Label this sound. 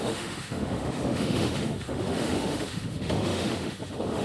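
wind noise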